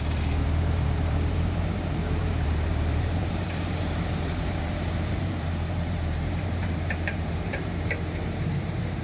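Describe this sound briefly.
Beach ambience.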